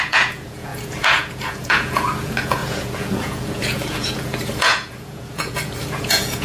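Metal serving spoon scraping and clinking against a glass baking dish while scooping out a baked casserole: a series of sharp clinks, the loudest about four and a half seconds in, over a faint steady hum.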